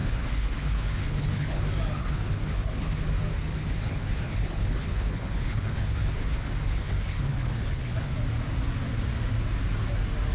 Chiang Kai-Shek Memorial Hall Station, Taipei - SoundWalk
walking into the MRT Station, Sony PCM D50 + Soundman OKM II